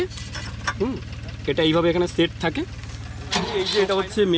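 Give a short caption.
Diesel engine of a Kubota combine harvester idling with a steady low drone, under a man's talk.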